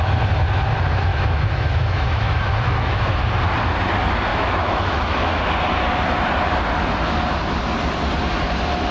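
Boeing 777-300's twin jet engines at takeoff power, a steady deep rumble as the airliner rolls away down the runway, easing slightly toward the end. A faint steady whine comes in about halfway.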